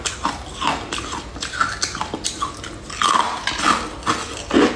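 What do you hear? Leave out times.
Eating sounds: biting and chewing pieces of a glittery purple jelly, with many sharp, irregular mouth clicks.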